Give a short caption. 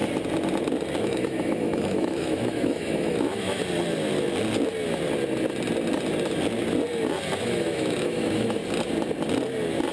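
Several motocross bikes held stationary side by side, engines running and revved up and down over and over in overlapping rising and falling blips, among them the rider's own 1983 Honda CR480 two-stroke single.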